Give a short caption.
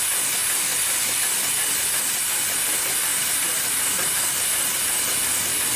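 Automatic buffing-wheel sewing machine running steadily while it stitches cotton cloth into a polishing wheel, heard as an even, high hiss with no distinct stitch rhythm.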